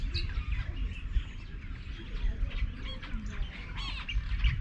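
Wild birds chirping and calling, many short high chirps and trills throughout, over a steady low rumble.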